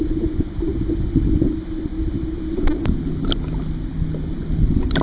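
Water sloshing around a waterproof action camera held at the surface beside a canoe, heard as a low steady rumble. A few sharp taps and splashes come about three seconds in, and a louder cluster comes near the end.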